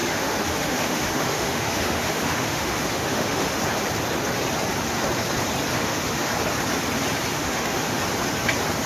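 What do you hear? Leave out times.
Steady, even rushing of seawater washing against the shore rocks.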